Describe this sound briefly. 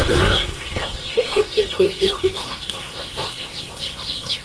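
Free-ranging chickens clucking in a yard, over a constant patter of high, rapid chirping.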